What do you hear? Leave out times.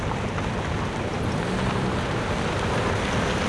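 A line of cars and SUVs driving past on a dirt road, engines and tyres making a steady rush, with wind buffeting the microphone.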